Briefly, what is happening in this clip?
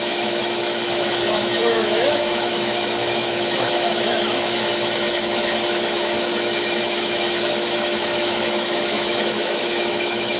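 Table saw running steadily with a constant motor hum, its blade ripping through a rough cedar slab.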